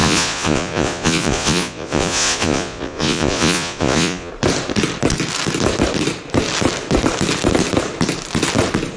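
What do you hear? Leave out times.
Consumer firework barrage cakes firing.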